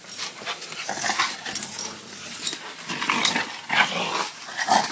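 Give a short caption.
Two dogs play-fighting.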